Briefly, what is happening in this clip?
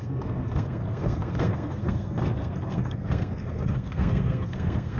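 Car driving, heard from inside the cabin: a steady low engine and road rumble with frequent small knocks and rattles.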